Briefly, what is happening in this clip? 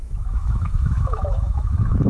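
GoPro recording underwater.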